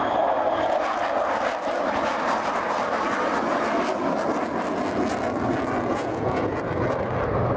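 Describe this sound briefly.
Loud, steady jet roar of an F-35B Lightning II's Pratt & Whitney F135 engine in slow, gear-down flight with its lift fan engaged.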